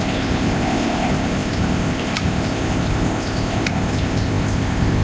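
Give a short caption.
Reef aquarium's pumps and circulating water.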